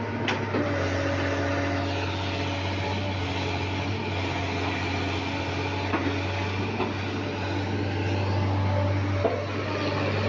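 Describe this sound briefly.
Tracked excavator's diesel engine running under load, its tone rising and falling as the hydraulics swing, dig and dump. A few sharp knocks stand out as soil and rock drop into a dump truck's steel bed.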